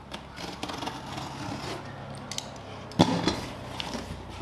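Cardboard shipping box being opened by hand: packing tape cut and pulled and the cardboard scraped and handled in a run of small clicks and scrapes, with one sharper knock about three seconds in.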